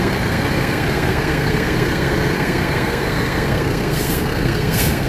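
Mercedes-Benz OH 1526 coach's diesel engine running steadily as the bus creeps through a slow turn. Near the end come two short hisses of air from its air brakes.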